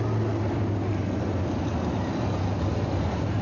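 Race car engines running at a dirt oval: a loud, steady low drone with a rough, noisy wash over it.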